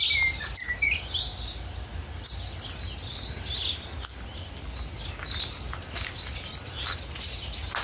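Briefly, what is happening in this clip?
Many birds chirping and calling in short, scattered phrases, over a steady low rumble.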